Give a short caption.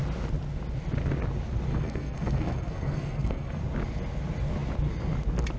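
Heavy wind rumble on the microphone of a camera riding at race speed with a bicycle pack, steady throughout, with occasional faint clicks.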